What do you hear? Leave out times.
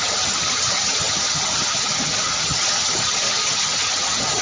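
A steady hiss throughout, with soft scattered clicks of fingers mixing rice on a steel plate and chewing.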